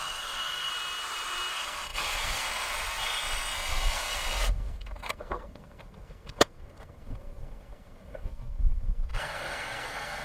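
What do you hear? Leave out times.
Hand-held power tool running in two bursts.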